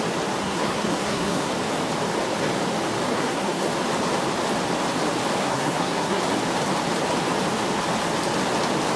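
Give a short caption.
Steady rain hissing.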